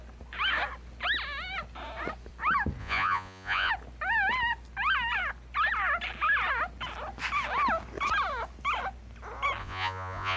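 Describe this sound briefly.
Newborn Yorkshire terrier puppies, a day old, squeaking and whimpering: a steady run of short, high, wavering cries, one after another.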